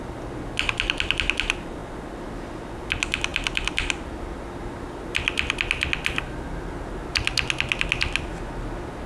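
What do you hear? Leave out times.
Mechanical keyboard typing on a Geonworks Frog with lubed Epsilon linear switches in an aluminum plate and CRP R4 keycaps. It opens with four short bursts of rapid keystrokes.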